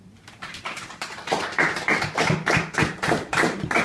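Small audience applauding, starting about half a second in, with loud, close claps at about three a second over fainter clapping.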